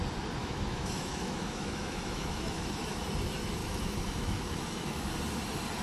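Steady rumble and hiss of a regional train at the platform, an E464 electric locomotive with UIC-X coaches, with a brighter high hiss from about a second in until near the end.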